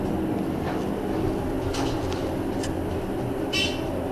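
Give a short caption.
Dover hydraulic elevator car travelling down, heard from inside the cab: a steady hum and rumble.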